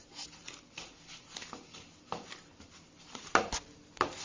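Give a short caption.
Gloved hands working flour into egg batter in a plastic bowl: scattered light clicks and knocks of handling.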